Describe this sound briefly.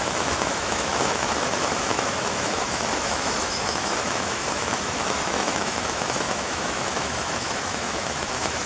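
Rain falling on an umbrella canopy.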